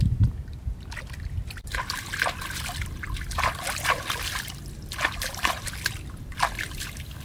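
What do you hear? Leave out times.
Water splashing, sloshing and trickling in irregular bursts as a large pangasius catfish is dipped and rinsed by hand in a shallow muddy pool.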